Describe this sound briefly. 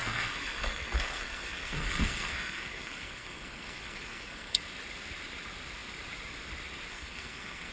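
Kayak paddle strokes in a concrete culvert.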